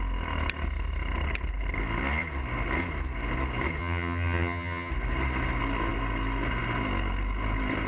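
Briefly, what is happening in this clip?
A 300 cc two-stroke enduro dirt bike being ridden, heard from a mount on the bike.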